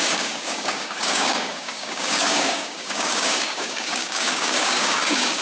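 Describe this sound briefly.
Repeated rustling, pouring noises, four short ones, as dry powder and compost are tossed by hand onto a heap and plastic packets of powder are handled.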